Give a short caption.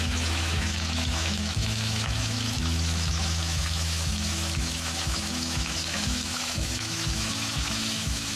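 Chopped red onions sizzling as they fry in hot oil with bay leaves in a wok, a steady sizzle throughout. A flat spatula stirs them and scrapes against the pan.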